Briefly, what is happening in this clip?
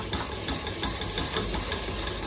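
Abrasive stone on a TSPROF K03 guided-angle sharpener's arm rubbing back and forth along a steel dagger's edge in a steady rasp.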